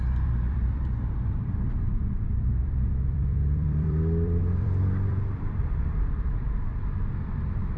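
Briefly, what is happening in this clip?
Audi S3 8V's turbocharged four-cylinder engine heard from inside the cabin while driving, its note rising in pitch several times as the car accelerates, over steady road rumble.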